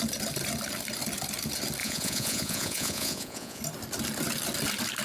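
Wire whisk beating a runny egg-and-sugar custard mixture in a glass bowl: rapid light ticking and swishing of the wires against the bowl, with a short pause about two-thirds of the way through.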